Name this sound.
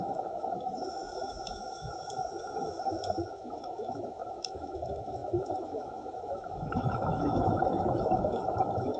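scuba regulator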